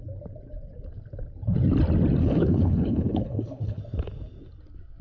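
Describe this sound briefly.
A scuba diver breathing through a regulator underwater.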